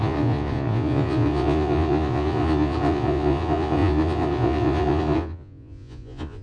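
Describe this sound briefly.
Electric sewing machine stitching binding down with an appliqué blanket stitch.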